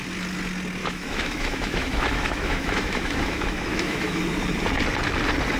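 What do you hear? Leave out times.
Mountain bike rolling down a dirt trail: steady tyre noise with rattling and sharp knocks from the bike over rough ground.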